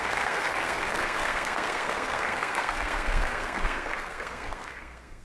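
A congregation applauding: dense clapping that holds steady for several seconds and dies away near the end.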